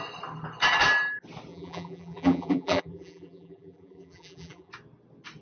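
Ceramic plates and bowls set down on a stone countertop: two sharp clinks with a short ring near the start, then a few softer knocks and light handling. A low steady hum runs underneath.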